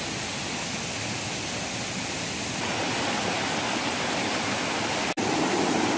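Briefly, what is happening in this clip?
Steady, loud rush of a waterfall and fast-flowing stream water. It jumps in level a few times where the footage cuts abruptly.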